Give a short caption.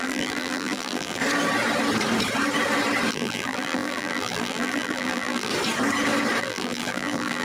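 Automatic wire mesh welding machine running.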